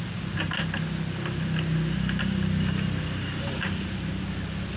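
A steady low machine hum, a little louder a couple of seconds in, with a few faint light ticks.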